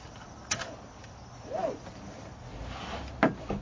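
Car seat belt being pulled across and buckled: webbing rustle and a few sharp clicks, the loudest a little over three seconds in. A low steady hum from the car lies underneath.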